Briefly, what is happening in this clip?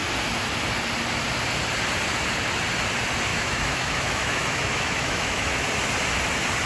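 A waterfall's steady rush of falling water.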